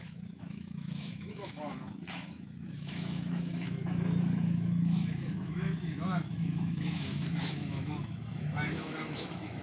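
A low, steady motor hum that swells to its loudest around the middle and then eases off again, with indistinct voices over it.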